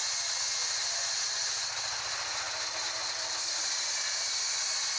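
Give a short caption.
Vertical band saw mill cutting lengthwise through a rain tree log: a loud, steady, high-pitched rasping hiss of the blade running through the wood.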